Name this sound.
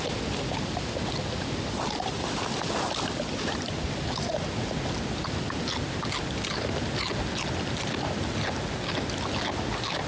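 dog chewing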